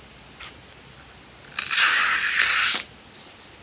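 The contents of a filled balloon squirting out of its neck into a tray: a single hissing, spluttering spurt a little over a second long, starting about one and a half seconds in.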